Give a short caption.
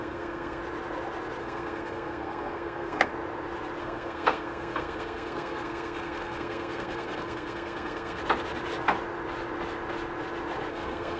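A dauber rubbing leather dye onto a small leather key chain over paper towels: soft, faint scrubbing over a steady hum.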